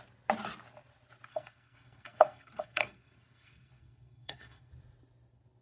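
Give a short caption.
A spatula stirring and scraping a thick fruit-cake batter against the side of a metal pot: scattered scrapes and knocks.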